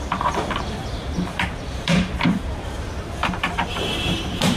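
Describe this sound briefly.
Hard plastic knocking and clicking as a spin-mop bucket is handled and its small wheels pressed into the base: a string of irregular sharp knocks.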